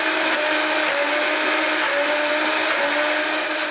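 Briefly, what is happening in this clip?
Vitamix blender running, blending soaked cashews and water into a thick cream; noisy.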